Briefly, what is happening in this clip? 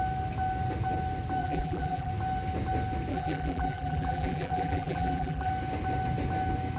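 Level-crossing warning alarm ringing in a fast, steady pulse over the rumble of a KRL Commuter Line electric train passing and waiting motorbikes.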